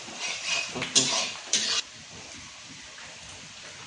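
A flat metal spatula scrapes and stirs onions frying in a black iron kadai, with several scraping strokes over sizzling oil. About halfway through the sound cuts off suddenly, leaving only a faint hiss.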